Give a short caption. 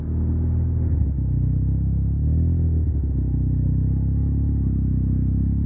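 Arctic Cat M1100 Turbo snowmobile's turbocharged three-cylinder four-stroke engine, fitted with a custom aftermarket exhaust, under way.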